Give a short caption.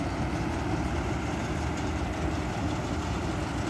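Swaraj 963FE 4WD tractor-mounted combine harvester at work harvesting paddy: the tractor's 60 hp engine running steadily under load together with the noise of the cutter bar and threshing mechanism.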